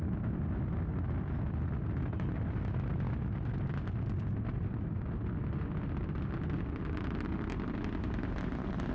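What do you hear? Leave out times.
SpaceX Falcon Heavy rocket's 27 Merlin engines at liftoff: a loud, deep, continuous rumble that takes on a harsh crackle.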